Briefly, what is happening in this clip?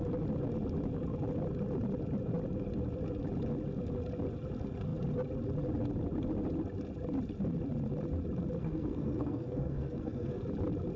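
Boat engine running at a steady drone under a loud low rumble.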